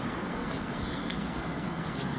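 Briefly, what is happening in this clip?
Outdoor park ambience: scattered short, high bird chirps and a few brief whistled calls over a steady background hiss.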